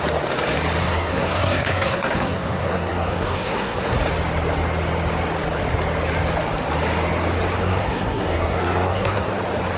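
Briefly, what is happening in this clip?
Outdoor ambience.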